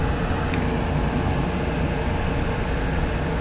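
Tren Ligero light rail train running along the track: a steady rumble with a steady hum.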